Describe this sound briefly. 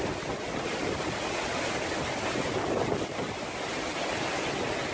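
Hurricane-force wind gusting across the microphone over the rush of storm-surge waves breaking onto a flooded bayfront, in heavy rain.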